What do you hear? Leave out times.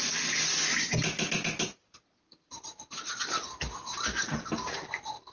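Toothbrush scrubbing teeth.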